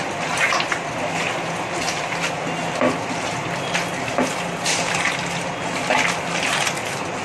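A hand kneading a wet minced-chicken and egg cutlet mixture in a steel bowl: faint squishing, with a few light clicks.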